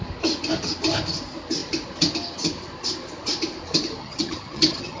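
Cucumber being pushed back and forth over the blade of a vegetable slicer into a container: a run of short scraping slicing strokes, about two to three a second.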